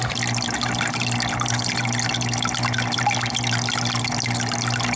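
Aquarium hang-on-back filter outflow trickling and splashing into the tank water, with a steady low hum beneath and faint scattered drips.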